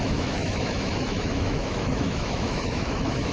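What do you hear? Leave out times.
Steady rushing of a river in flood, its fast muddy water washing over the banks, mixed with wind buffeting the phone's microphone.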